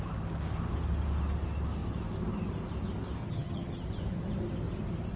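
Small songbird calling in a quick series of short, high chirps that each fall in pitch, about three a second and loudest midway, over a steady low outdoor rumble.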